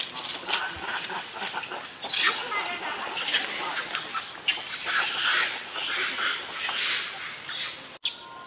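Macaques screaming and shrieking in a scuffle around a python, many high, irregular calls overlapping. About three-quarters of the way through the sound cuts off suddenly and gives way to quieter high chirps.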